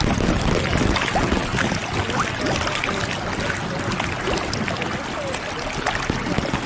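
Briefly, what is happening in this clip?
ASMR sound track: a steady rushing, water-like noise, close to pouring or flowing water, dotted with many small crackles and clicks.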